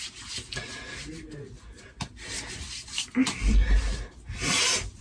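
Hands rubbing lotion into the skin of the arms: soft, intermittent swishing strokes, with a louder swish and a low thump near the end.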